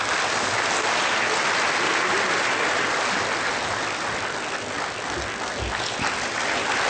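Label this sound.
applause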